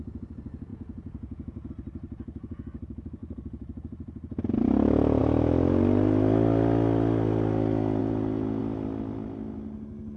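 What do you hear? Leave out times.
Polaris ATV and RZR engines running.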